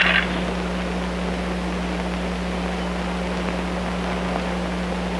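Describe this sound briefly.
Steady low electrical hum and hiss from a worn film soundtrack.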